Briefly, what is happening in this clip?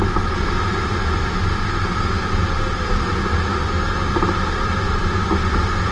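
Steady rush of air over a glider's canopy in flight, heard inside the cockpit, with a few light clicks.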